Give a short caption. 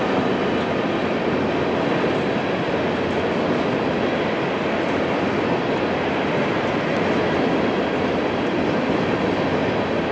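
Empty BNSF coal train passing.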